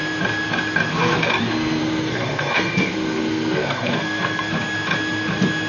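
Lock pick working the pins of a pin-tumbler lock cylinder under tension: scattered small metallic clicks and scraping as the pins are probed and set one at a time.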